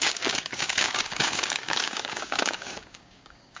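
Paper gift bag and clear plastic wrapping crinkling and rustling as they are unwrapped and opened by hand, stopping about three seconds in.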